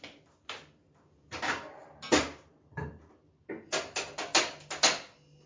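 Sharp clicks and knocks of kitchen things being handled at a gas stove, scattered at first, then a quick run of about five in a little over a second near the end. A faint low hum sits underneath in the second half.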